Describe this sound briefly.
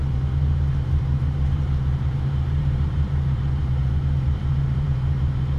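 Scania OmniCity bus running at speed, heard from inside the passenger saloon: a steady deep engine and drivetrain drone with road noise.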